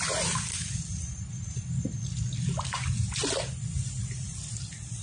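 Shallow ditch water splashing and dripping in a few short bursts as a fish trap is set back in the water, with a sharp knock at the very start.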